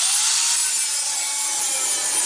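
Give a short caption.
Corded handheld rotary tool with a cut-off wheel cutting the edge of a sheet-steel floor patch panel.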